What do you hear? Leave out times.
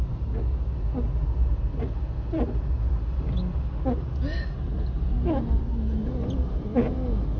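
Steady low rumble of a car's engine and tyres heard from inside the cabin, driving slowly on a snow-covered road.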